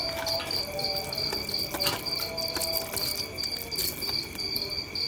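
A pit bull eating chicken and rice from a steel bowl: soft chewing and scattered clicks of teeth and muzzle against the bowl. Behind it a cricket chirps steadily, a high pulsing trill about three times a second.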